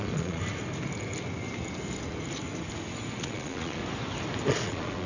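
Street noise: a steady wash of traffic, with one sharp knock about four and a half seconds in.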